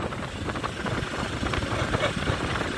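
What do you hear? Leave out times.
Motorcycle running at road speed, with wind rushing and buffeting over the microphone on the moving bike.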